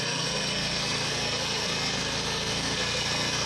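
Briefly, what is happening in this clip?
Walk-behind reaper harvester's 7 HP diesel engine running steadily as the machine cuts standing paddy.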